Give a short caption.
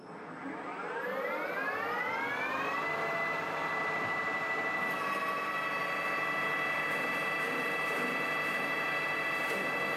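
Precision Matthews PM 1440TL lathe switched on with a click.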